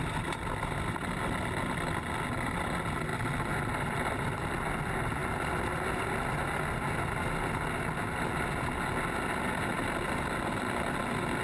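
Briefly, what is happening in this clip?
Polaris RZR side-by-side's engine running steadily under way, with road noise from the tyres on the gravel and dirt track.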